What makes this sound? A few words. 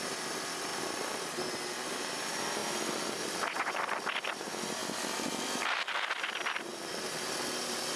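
motorcycle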